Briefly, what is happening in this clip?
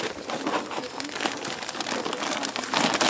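Potting substrate pouring out of a plastic bag into a plastic bowl, the bag crinkling as it is tipped.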